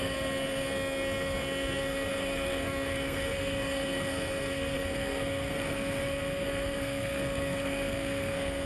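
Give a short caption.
Electric motor and propeller of a Skywalker 1880 FPV plane droning at a steady pitch, with wind rushing past the onboard camera.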